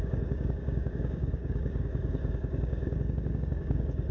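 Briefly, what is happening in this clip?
Harley-Davidson Sportster's V-twin engine running steadily while being ridden.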